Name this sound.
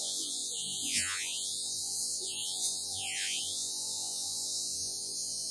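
stream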